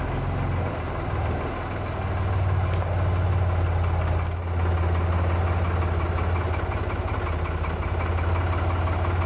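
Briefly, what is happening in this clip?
New Holland tractor's diesel engine running while its front loader carries and sets down logs.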